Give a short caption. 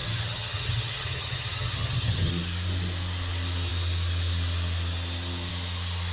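Electric machine polisher starts up and runs steadily, buffing polish into a jet ski's hull, with a strong low hum.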